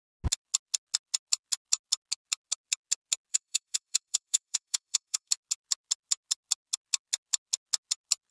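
Clock ticking fast and evenly, about five ticks a second, ending in a quick flurry of ticks.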